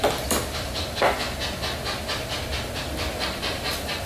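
Cloth garment being lifted out of a cardboard box and unfolded by hand: a few short rustles and handling knocks in the first second or so, then a faint quick scratching at about five strokes a second.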